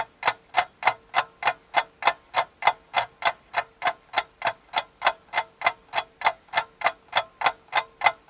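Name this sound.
clock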